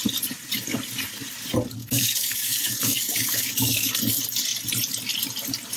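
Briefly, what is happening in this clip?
Kitchen tap running into a stainless steel sink as vegetables are rinsed under it, a steady hiss.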